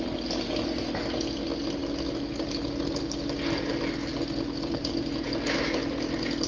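A thin stream of water running from a kitchen tap into the sink basin, over a steady low hum.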